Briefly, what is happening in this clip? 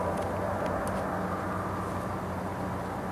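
Steady low drone of the Royal Gorge Route train's diesel locomotives running along the gorge floor.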